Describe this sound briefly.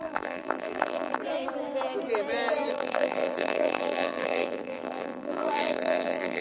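Children shouting across the field.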